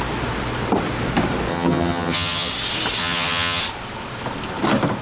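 A water spray hisses for about a second and a half, switching on and off abruptly. Around it come a few short knocks and scrapes of a cleaver on a wet wooden cutting board as flounder is cleaned.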